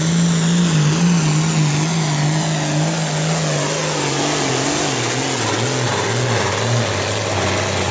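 John Deere pulling tractor's diesel engine running hard under load while dragging a weight-transfer sled. Its note holds steady, then sags lower over the last few seconds as the engine lugs down under the building sled weight, with a high whine above it that falls along with it.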